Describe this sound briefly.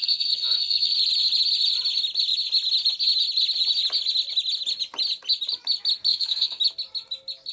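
A brood of ruddy shelduck ducklings peeping continuously in a dense, high-pitched chorus.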